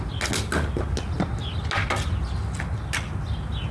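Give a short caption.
Hockey stickhandling on a driveway shooting pad: irregular sharp clacks and taps of the stick blade against the puck and the pad.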